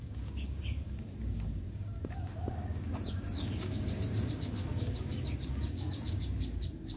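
Bird calls: a couple of short high chirps under half a second in, two quick downward-sliding whistles a little over two and a half seconds in, then a rapid, even run of short high notes, about seven a second, to the end. A steady low rumble of wind or handling noise on the microphone runs underneath.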